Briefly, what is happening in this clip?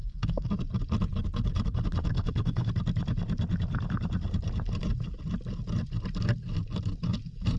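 Underwater sound through a camera housing: a low rumble of water movement with many sharp clicks and knocks.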